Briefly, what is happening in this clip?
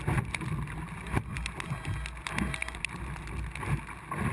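Water splashing and rushing along the hull of an Optimist sailing dinghy under way in chop, with wind rumbling on the microphone and many small irregular knocks and spatters.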